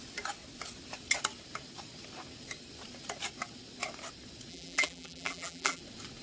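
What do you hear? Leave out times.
A metal spatula stirring and scraping a frying tomato masala in an aluminium kadai, with irregular clinks of metal on the pan over a steady sizzle.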